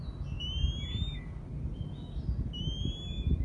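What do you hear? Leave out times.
Oriental magpie-robin singing.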